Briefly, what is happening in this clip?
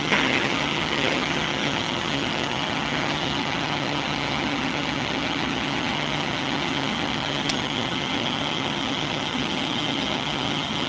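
Sany excavator's diesel engine running steadily, with a strong even hum.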